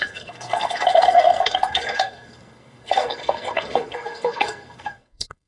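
1960s American Cut Crystal soda siphon dispensing seltzer into a drinking glass in two squirts, water splashing and filling the glass, with a short click near the end. The old CO2 cartridge has little pressure left, so the water comes out barely carbonated.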